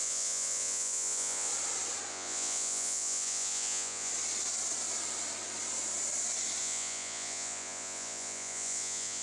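Pressure-washer foam lance spraying snow foam: a steady high hiss of spray with a faint, even low hum underneath.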